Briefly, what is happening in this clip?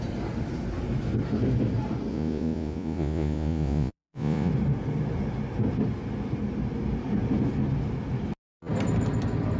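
A single-car diesel railcar pulling away, its engine and drive whine changing pitch as it gets going.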